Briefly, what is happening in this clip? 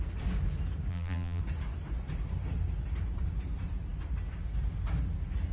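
Freight train of open-top gondola cars rolling steadily past: a continuous low rumble of steel wheels on rail, with scattered sharp clicks and clanks.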